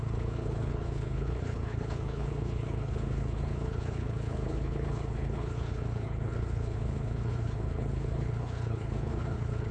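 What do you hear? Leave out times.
Chery one-ton mini excavator's Briggs & Stratton 13.5 hp engine running steadily under load while digging, with a whine that wavers in pitch as the arm and bucket work.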